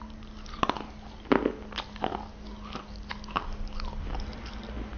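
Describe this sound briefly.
Close-up biting and chewing of a small fired-clay teacup: sharp, irregular crunches and snaps as pieces of the clay break between the teeth.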